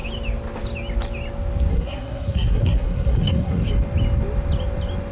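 Small birds chirping, short high calls repeated every half second or so. Under them sit a steady low hum and a low rumble that swells in the middle.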